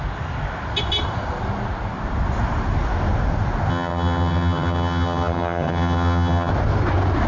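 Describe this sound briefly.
Business jet with twin rear-mounted engines climbing out after takeoff and passing overhead.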